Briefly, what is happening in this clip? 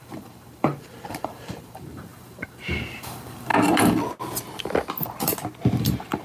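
Gloved hands handling trading cards and a cardboard card box: rustling, sliding and small knocks of card stock and cardboard.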